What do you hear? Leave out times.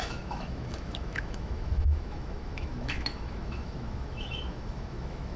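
Scattered light taps and clinks as eggs are cracked with a metal spoon over a glass mixing bowl and the shells are set into a small glass dish. There are about a dozen separate clicks, a few of them ringing briefly.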